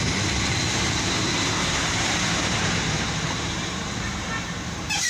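Low-floor electric tram at the platform: a steady hum and rumble that swells and then eases. A short sharp hiss comes about five seconds in.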